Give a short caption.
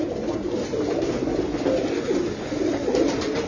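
A flock of domestic pigeons cooing together: a dense, steady chorus of many overlapping coos.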